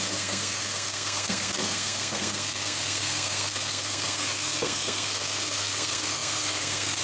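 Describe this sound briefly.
Onion-tomato masala sizzling steadily as it fries in a pan, with a few light spoon clicks.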